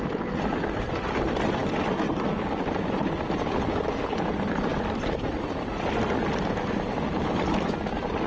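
Mountain bike riding fast down a dirt and gravel trail: steady wind noise on the camera microphone over the rumble of the tyres and the rattle of the bike on rough ground.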